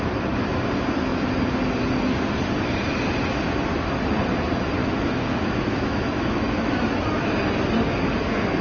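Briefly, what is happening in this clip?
Steady running noise of a Seoul Subway Line 3 electric train standing at the platform behind the screen doors, an even hum and hiss that does not rise or fall.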